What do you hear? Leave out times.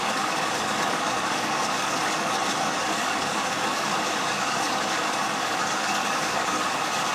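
Atlas 10-inch turret lathe running steadily, its spindle turning half-inch steel bar while the tools cut a V-groove bevel and part the piece off.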